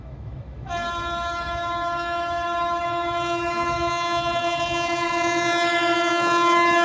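Electric locomotive's horn sounding one long blast of about seven seconds, getting louder as the express approaches at speed. The pitch drops slightly just before it stops, as the locomotive passes, and the rumble of the passing train follows.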